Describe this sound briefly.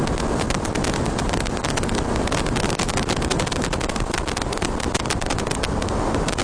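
Sport motorcycle cruising at highway speed: a steady rush of wind on the microphone, with engine and road noise underneath.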